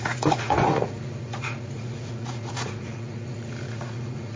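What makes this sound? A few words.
plastic panel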